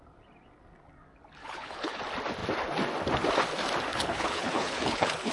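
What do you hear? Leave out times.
Seawater splashing and sloshing close to the microphone as a person swims through the shallow sea.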